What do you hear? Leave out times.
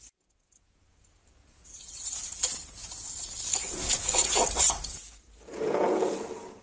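Small metallic clicks, clinks and scraping of a brass razor case and its wire hinge pin being handled on a wooden workbench.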